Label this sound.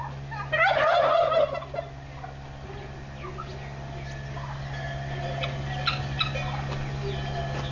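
turkey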